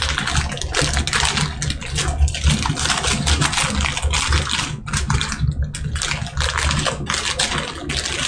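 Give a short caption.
Bags of diamond-painting resin drills being handled and rolled up: a dense, continuous rattle of tiny clicks with plastic crinkling.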